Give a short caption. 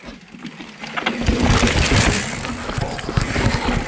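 Cube Stereo 170 full-suspension enduro mountain bike riding down a rocky dirt trail: tyres rolling and crunching over dirt and stone, with a constant rattle of knocks and clicks as the bike takes the rough ground.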